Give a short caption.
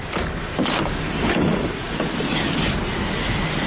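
Wind rumbling on the microphone over a steady low hum.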